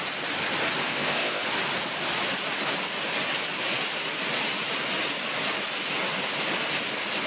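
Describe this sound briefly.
Heavy rain pouring down, a loud, steady rush with no letup.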